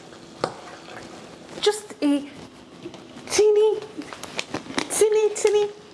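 A young child's high-pitched voice making short wordless calls about one and a half seconds in and through the second half, the loudest sound. Underneath is a wooden spoon stirring food in a pot, with a few sharp knocks.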